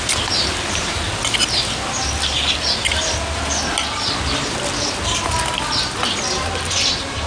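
Close-miked chewing and crunching of food, many small crackles, with a few sharp clicks of a metal spoon and fork against the plate, the loudest about four seconds in.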